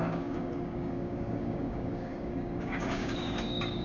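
Shinano Railway 115-series electric train standing at the platform, its onboard equipment giving a steady hum. A thin, high, steady tone begins about three seconds in.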